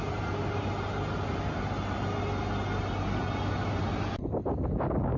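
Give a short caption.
Steady machinery noise of a factory workshop, a low hum under an even rushing haze.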